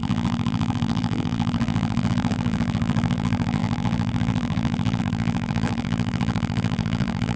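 Rice combine harvester's diesel engine running steadily under load as the machine crawls on its tracks over ramps, with a fast, even chugging beat.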